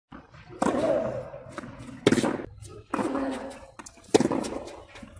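Tennis ball struck back and forth with rackets in a rally on a clay court: a series of sharp hits about a second apart, the two loudest about two seconds apart.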